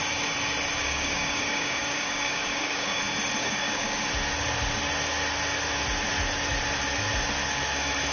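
Hand-held hair dryer blowing hot air steadily onto a freshly painted sample card to dry the paint and check the mixed colour. It makes an even rush of air with a steady whine.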